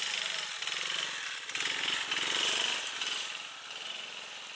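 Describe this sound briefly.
Off-road motor scooter's small engine running.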